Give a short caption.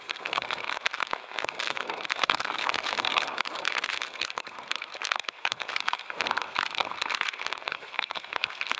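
Heavy thunderstorm downpour: a steady, dense patter of rain made up of many sharp, crackling drop impacts.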